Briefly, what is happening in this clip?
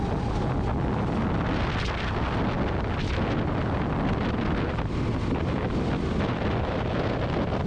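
Rental kart engine running hard at race pace, recorded onboard with heavy wind on the microphone. The engine note climbs on the straights and drops into the corners. Short wavering squeals from the tyres come a few times through the turns.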